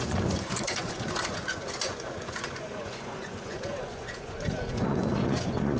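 A harness-racing trotter pulling a two-wheeled sulky passing close by on grass: dull hoofbeats, loudest at the start and fading as it goes away.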